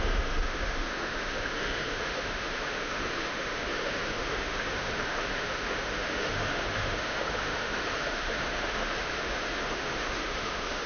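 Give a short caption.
Steady rushing of a flowing creek.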